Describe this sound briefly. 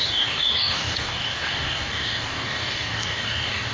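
Woodland ambience.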